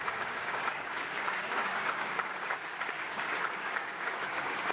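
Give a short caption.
A large seated audience applauding, a steady, dense clapping that holds its level throughout.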